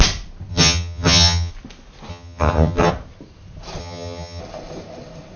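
Socket wrench on the nut of an MGB front stub axle as the hub nut is tightened and torqued: about seven sharp metallic clicks, four evenly spaced at the start and three close together about two and a half seconds in. After that the freshly shimmed front hub spins freely on its taper roller bearings with a faint steady whirr.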